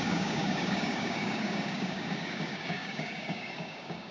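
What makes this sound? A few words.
diesel locomotive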